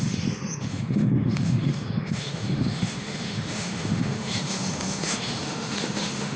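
Outdoor ambience of low, uneven rustling and handling noise as a phone is moved about over a lawn, with faint, scattered bird chirps in the background.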